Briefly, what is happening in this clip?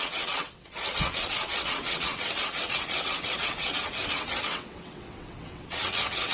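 Steel blade rubbed back and forth on a wet whetstone in rapid strokes, grinding in the yokote and kissaki of a tanto-style blade.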